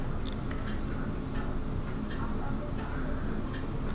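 Small irregular clicks and taps as a watch stem and crown are worked back into a quartz watch movement in its metal case, over a low steady hum.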